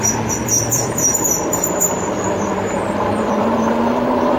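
A quick run of high, thin chirping calls for about the first two seconds, over steady wind and road noise and the low hum of the RadRover e-bike's hub motor, which rises slightly in pitch as the bike picks up speed.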